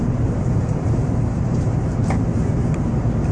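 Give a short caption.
Cabin sound of an N700-series Shinkansen car pulling out of a station: a steady low hum from the train's running gear, with a couple of faint clicks.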